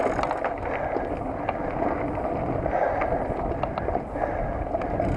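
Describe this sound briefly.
Mountain bike rolling fast down a dirt trail.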